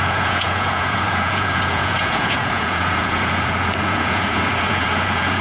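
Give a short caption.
Deutz tractor pulling a Claas Rollant round baler while baling straw.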